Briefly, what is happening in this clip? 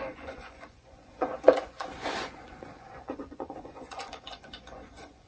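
Wooden tuning pegs of a baroque violin turned a little at a time to slacken the strings: scattered wooden clicks, creaks and rubs of the pegs and the handled instrument.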